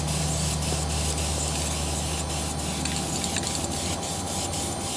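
Aerosol spray-paint can hissing as paint is sprayed onto the side of a freight car, the hiss broken by many short pauses between strokes. A steady low hum lies underneath.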